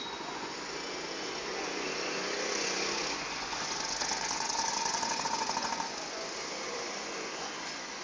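A small engine running close by over road noise, growing louder to a peak about halfway through with a rapid, even pulsing, then easing off.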